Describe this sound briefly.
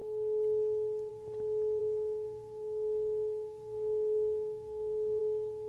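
Singing bowl sung by a mallet rubbed around its rim.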